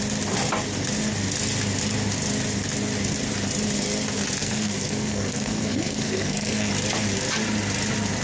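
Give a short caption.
Burger patties sizzling on a homemade flat steel griddle over a gas grill as their fat renders out, with a few sharp pops of spitting fat and a low steady hum underneath.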